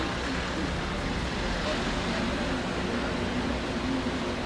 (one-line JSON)
{"title": "Cl., Bogotá, Colombia - Laundry, Gilmar Neighborhood", "date": "2021-05-24 03:00:00", "description": "moderately noisy soundscape. This neighborhood of the city is busy and there is a great variety of stores, the sound of the steam machine of the laundry is very outstanding, there is the presence of some cars, and children's voices.", "latitude": "4.74", "longitude": "-74.06", "altitude": "2560", "timezone": "America/Bogota"}